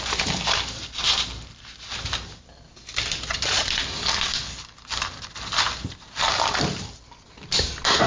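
Snack bag of roasted sunflower kernels crinkling and rustling in short irregular bursts as it is handled and the seeds are shaken out, loudest near the end.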